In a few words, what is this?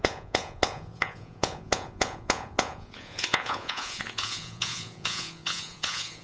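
blacksmith hammer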